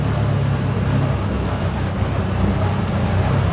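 Can-Am Defender HD8 side-by-side's Rotax V-twin engine and drivetrain running at a steady speed on the move, heard from inside the cab as a low, even drone.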